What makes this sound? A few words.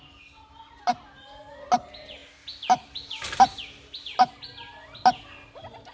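waterhen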